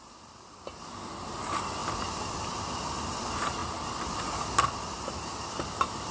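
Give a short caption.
A steady mechanical rumble with a few sharp metallic clicks and knocks as a shaft and bearing are fitted by hand into a gearbox housing.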